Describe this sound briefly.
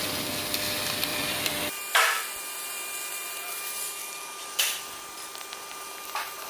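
Stick arc welding with a D100e hardfacing electrode, laying a hard-surfacing bead on steel plate, with a few sharp clicks.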